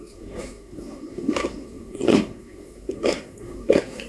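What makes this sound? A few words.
chewing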